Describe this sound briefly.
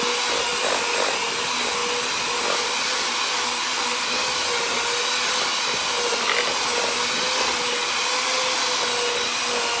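Electric hand mixer running at a steady speed, its beaters whirring through cream cheese frosting in a plastic bowl, with a few light knocks.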